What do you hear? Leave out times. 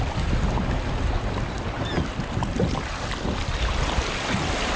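Wind buffeting the microphone on open sea water, with water sloshing and splashing around the boat in short irregular splashes.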